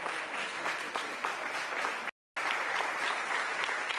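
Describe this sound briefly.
Sustained applause from a room full of people, a dense even patter of many hands clapping.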